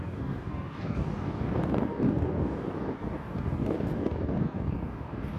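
Strong wind buffeting the microphone, a low rumble that rises and falls in gusts.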